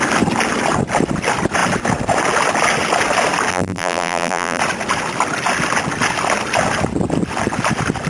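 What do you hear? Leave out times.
Splashing as a dog and a person wade through shallow seawater, a dense run of irregular sloshing strokes, with some wind rumble on the microphone.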